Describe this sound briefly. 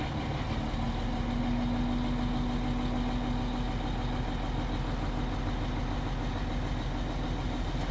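Dump truck's diesel engine running steadily while the tipper bed is raised and the load is emptied.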